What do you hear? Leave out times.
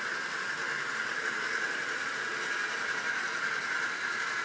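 Model railway train running around its track: the locomotive's small electric motor whining and the wagons' wheels rolling on the rails.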